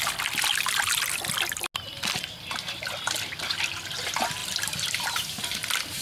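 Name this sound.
water splashing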